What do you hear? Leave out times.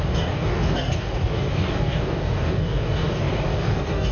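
Freight cars rolling steadily across a steel girder railroad bridge: a continuous heavy rumble with wheels clicking over rail joints throughout.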